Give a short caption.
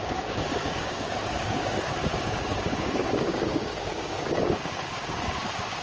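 Car engine and road noise heard inside the cabin of a car moving slowly in town traffic.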